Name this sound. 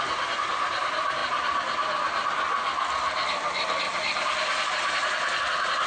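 model train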